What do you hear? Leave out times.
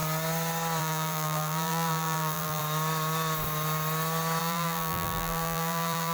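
Two-stroke chainsaw cutting through a coconut palm trunk.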